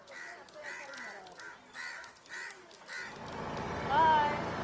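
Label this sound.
crow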